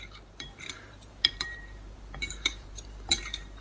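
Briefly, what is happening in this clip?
Metal cutlery clinking against a bowl of instant ramen while eating: about a dozen sharp, irregular clinks, several with a brief ring.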